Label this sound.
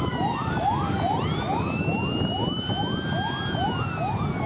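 siren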